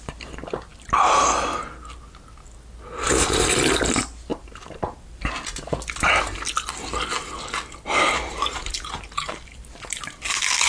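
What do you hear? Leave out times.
Close-miked eating of crunchy food: several loud crunching bites.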